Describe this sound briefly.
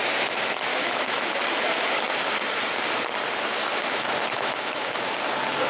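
Steady rain falling on a wet paved street: an even hiss dotted with the tick of individual drops.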